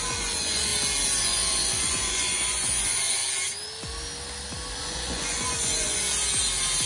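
Electric power tool running with a steady whine whose pitch sags and recovers as it works, in two long stretches of cutting or sanding noise. A sharp knock comes near the end.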